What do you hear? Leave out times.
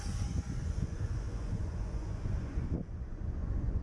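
Wind buffeting the microphone while riding a bicycle along a road: a loud, low rumble.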